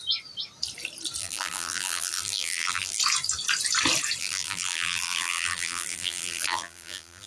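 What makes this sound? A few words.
pouring water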